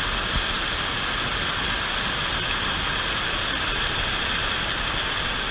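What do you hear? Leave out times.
Shallow rocky creek running over stones in riffles: a steady rushing hiss.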